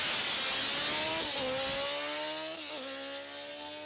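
Open-wheel single-seater race car launching from the start line at full revs and accelerating away, its engine note climbing, dropping at two upshifts about one and a half and three seconds in, and growing fainter as it pulls away.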